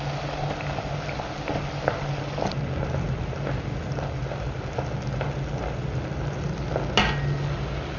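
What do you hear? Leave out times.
Food sizzling and crackling in hot frying oil.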